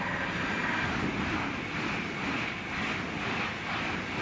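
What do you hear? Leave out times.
A train passing on the railway. A low engine hum comes first.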